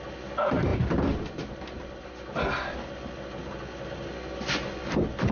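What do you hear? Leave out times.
Wooden wall cabinet of plywood and pine bumping and knocking against the wooden ceiling framing as it is lifted and pushed into place.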